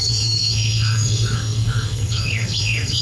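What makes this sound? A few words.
bird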